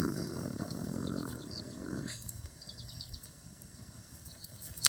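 A child's voice making a low, rough growl, as a wolf figure's threat, lasting about two seconds. Short high bird chirps sound in the background throughout.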